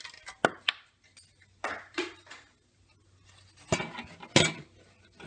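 A series of sharp clicks and knocks with short rustling clatter as a motherboard is handled and turned over on a table, with a louder group of knocks about three and a half to four and a half seconds in.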